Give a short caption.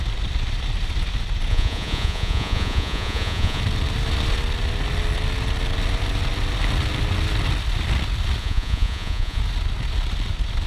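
BMW R1200R boxer twin through an Akrapovic titanium exhaust, heard while riding at speed.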